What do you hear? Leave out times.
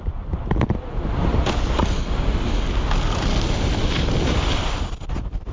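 Wind buffeting an action camera's microphone at speed, with the hiss and scrape of snowboards running over hard-packed snow.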